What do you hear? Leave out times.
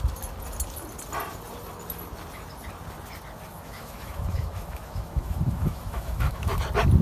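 Irish Setter puppies and dogs playing.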